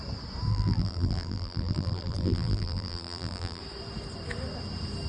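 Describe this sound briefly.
Steady high-pitched drone of insects, with irregular low rumbles underneath.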